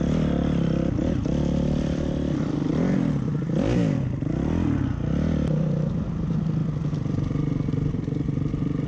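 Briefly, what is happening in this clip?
Dirt bike engine running as the bike is ridden along a snowy track, heard close up from the rider's own bike.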